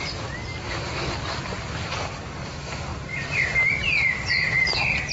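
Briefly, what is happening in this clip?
Wild songbirds calling in the woods.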